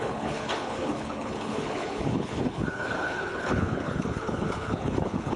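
A large mechanical carousel with ridable steel creatures running: a steady mechanical din with a high squeal lasting about a second midway.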